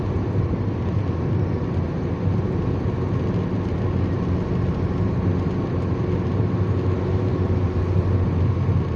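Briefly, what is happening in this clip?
Car cruising on an asphalt highway, heard from inside the cabin: steady tyre and engine noise with a low rumble.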